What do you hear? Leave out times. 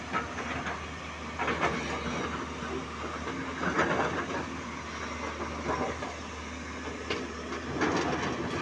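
JCB tracked excavator's diesel engine running steadily under load while it loads quarry rock into a steel tipper truck body.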